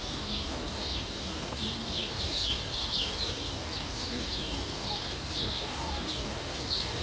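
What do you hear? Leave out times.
Small birds chirping.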